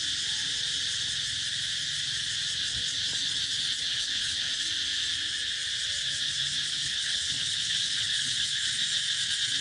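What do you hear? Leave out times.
A chorus of many cicadas calling together in the trees.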